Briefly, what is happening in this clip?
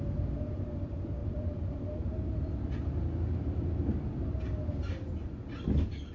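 City bus interior running noise: a steady low rumble with a whine that rises and falls in pitch as the bus speeds up and slows.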